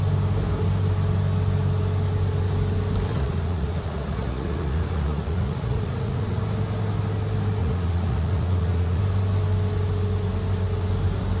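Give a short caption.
Cabin sound of a 2017 Gillig Low Floor 40-ft transit bus under way.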